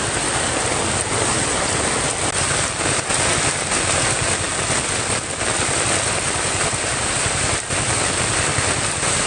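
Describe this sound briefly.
Heavy typhoon rain pouring down in a steady, even hiss.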